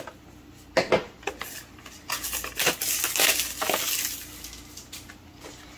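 Plastic shrink wrap being cut and pulled off a small cardboard product box: a string of crinkling and tearing rustles with a few sharp clicks, the sharpest about a second in.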